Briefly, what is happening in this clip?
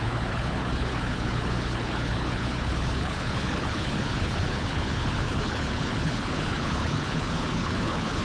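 Off-road 4x4's engine running under heavy load as the vehicle churns through deep mud: a loud, steady drone.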